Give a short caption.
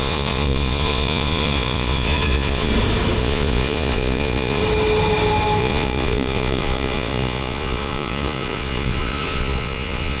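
HTM GTL8 articulated tram rolling past close by, steel wheels running on the rails with a high, steady squeal.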